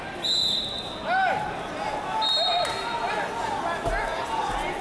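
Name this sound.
whistle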